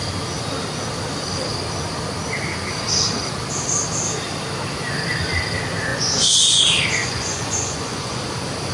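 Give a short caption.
Insects droning steadily in a high, even tone, broken by two loud, short, high-pitched calls that fall in pitch.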